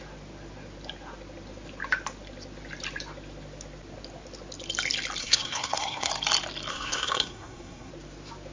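A few light clicks of a silicone spatula against a saucepan, then hot chocolate poured from the saucepan into a ceramic mug, splashing and trickling for about two and a half seconds.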